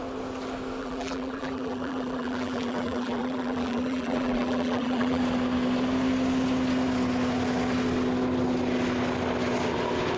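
Polaris snowmobile engine running at a steady pitch as the machine approaches and passes close by. It grows louder to a peak a little past the middle, then eases slightly.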